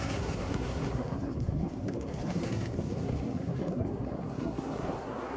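Wind rushing and buffeting over the microphone of a camera carried downhill on skis, with the hiss of skis sliding over snow swelling near the end.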